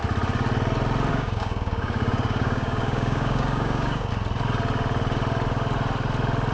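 Royal Enfield Classic's single-cylinder engine running steadily as the motorcycle is ridden along, a low, even engine note that breaks briefly twice, about one and a half and four seconds in.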